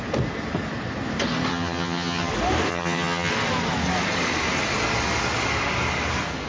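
A few sharp clicks from a car door lock and handle, then the car door being opened. Under it, street traffic gets louder about two and a half seconds in as a vehicle passes, its pitch sliding down.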